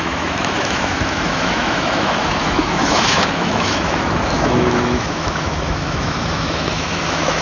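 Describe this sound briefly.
Ocean surf washing around a wader in shallow water, with wind buffeting the microphone.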